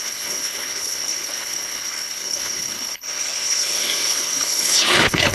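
Insects chirring in one steady high note over the faint wash of creek water flowing across a flooded ford, with a few sharp knocks near the end.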